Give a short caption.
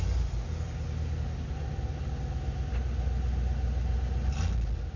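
Ford F-350 truck engine running just after starting, heard at its newly fitted muffler and turned-down tailpipe, with a steady low rumble.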